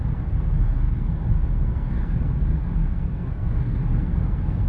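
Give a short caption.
Jeep Wrangler driving at road speed with the windows down: a steady, low rush of wind buffeting through the open cabin over the vehicle's road noise.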